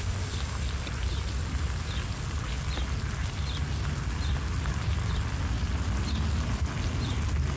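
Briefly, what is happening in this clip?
Chicken sizzling steadily in a frying pan over a charcoal brazier.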